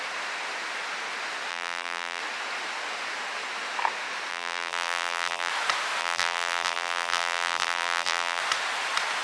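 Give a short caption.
Steady rush of a forest stream and waterfall.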